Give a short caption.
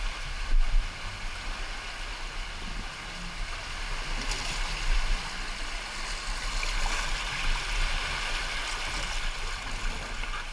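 Water lapping and flowing around an inflatable tube drifting along a lazy river channel.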